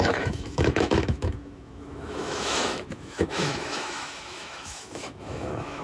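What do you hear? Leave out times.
Hands handling and turning a cardboard toy box, with scratching, rustling and light tapping on its surface in three stretches, with short lulls between.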